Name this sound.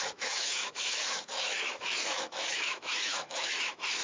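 sandpaper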